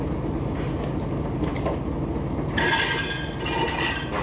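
Dump truck's diesel engine running steadily, joined from about three seconds in by metallic clinks and rattles, with a sharp knock near the end.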